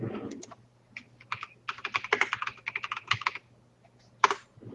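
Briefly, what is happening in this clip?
Typing on a computer keyboard.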